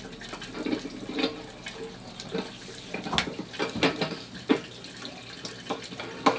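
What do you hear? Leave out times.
Water running from a Camco Swivel Stik tank wand on a garden hose into an RV toilet bowl while the wand is worked down through the bowl, with irregular knocks and clacks of the wand and hose against the toilet.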